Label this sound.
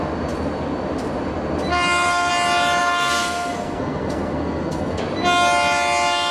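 train horn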